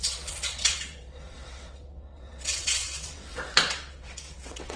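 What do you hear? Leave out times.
Kitchen utensils and cookware clinking and knocking.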